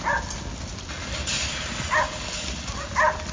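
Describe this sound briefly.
A flock of White Suffolk x Merino ewe lambs running past over dirt and dry leaves, their hooves pattering in waves.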